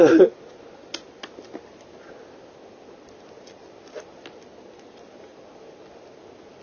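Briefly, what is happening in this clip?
Hands picking at the plastic shrink-wrap of a factory-sealed VHS tape, trying to get it open: faint, scattered clicks and scratches over a low, steady background hum.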